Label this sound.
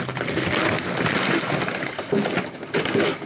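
paper wrapping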